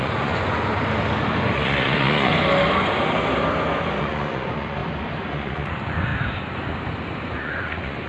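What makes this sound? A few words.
ambient noise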